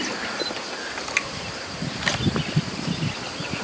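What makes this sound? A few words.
insect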